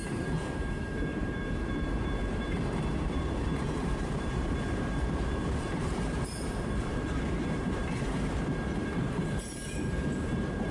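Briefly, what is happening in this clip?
Freight train cars, autoracks and boxcars, rolling past a grade crossing at close range: a steady rumble of wheels on rail with a steady high-pitched wheel squeal running through it.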